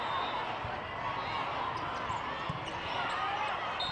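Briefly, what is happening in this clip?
Indoor volleyball play in a large hall full of crowd chatter: ball hits and sneakers squeaking on the court, with short, high referee whistle blasts.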